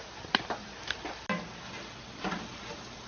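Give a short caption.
Wooden spoon stirring chopped spinach in a stainless steel pot, with a few short knocks and scrapes against the pot over a low steady hum.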